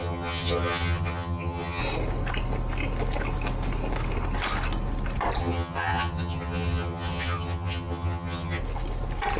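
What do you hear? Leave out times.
Eating sounds: about a dozen irregular sharp clicks and wet smacks from chopsticks tapping the griddle and dishes and from chewing, over a faint steady hum.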